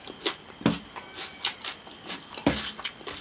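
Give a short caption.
Close-up eating mouth sounds: wet lip smacks, sucking and licking of the fingers.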